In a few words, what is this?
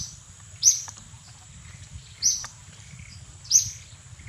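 bird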